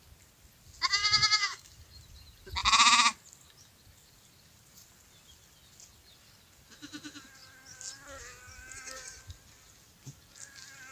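Small livestock bleating: two loud, wavering calls about one and two and a half seconds in, then fainter calls from farther off in the second half.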